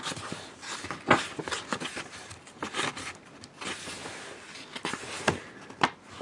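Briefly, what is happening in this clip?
Pages of a hardcover book being leafed through: a run of irregular paper rustles and swishes, with a few sharper page snaps.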